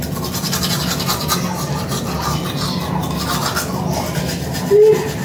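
Teeth being brushed with a manual toothbrush: a fast, steady scratching of bristles. About five seconds in, a brief tone, the loudest moment.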